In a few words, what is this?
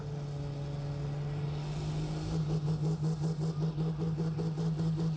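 tractor engine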